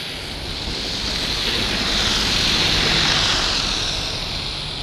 Sound effects > Vehicles
tampere bus14
transportation, bus, vehicle